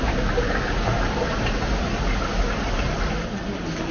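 Steady rush of running water, with a low rumble underneath.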